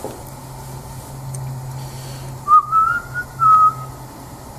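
A person whistling a few short notes about halfway through, rising in pitch and then settling, over a steady low hum.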